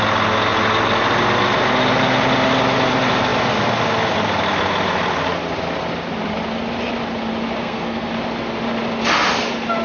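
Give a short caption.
A 2019 Freightliner Cascadia day cab's Detroit diesel engine runs under load as the tractor is driven around a yard.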